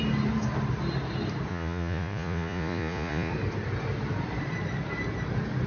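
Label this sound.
traffic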